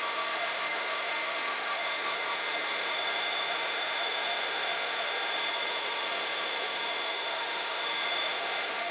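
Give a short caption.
Craft heat gun running steadily: a constant blowing rush with a high whine, drying wet Distress spray stain on a paper tag.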